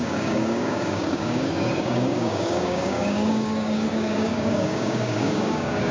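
A pack of fun car race cars running together on a dirt track, several engines revving at once, their pitches rising and falling over one another as the cars accelerate and lift through the bend.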